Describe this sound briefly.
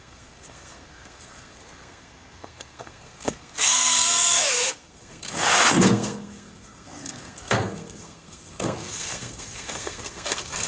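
Dry concrete mix being poured from bags into a wheelbarrow and worked with a hoe.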